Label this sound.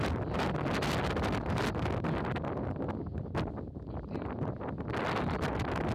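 wind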